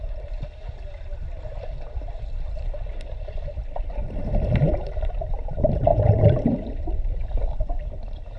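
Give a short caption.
Submerged sound in a swimming pool: a muffled, steady rumble with a faint hum, broken by surges of churning water and bubbles as swimmers struggle and kick nearby.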